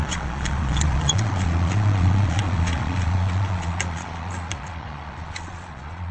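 Small screwdriver clicking and scraping as it tightens wires into the screw terminals of a PWM motor speed controller. Under it, a low steady rumble swells about two seconds in and then fades.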